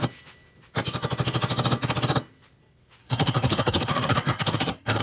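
Green-headed mallet tapping quickly on a metal brake-rotor adapter to drive it down onto a Peerless differential, in several bursts of rapid taps, about ten a second, with short pauses between. The fit is tight and the adapter is being knocked down flush.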